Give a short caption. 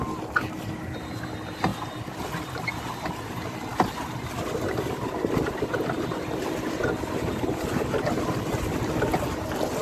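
Wind buffeting the microphone and water splashing against the hull of a small boat moving across a lake, with a few sharp knocks and a faint steady hum underneath.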